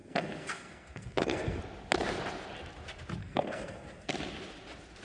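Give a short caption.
Padel rally.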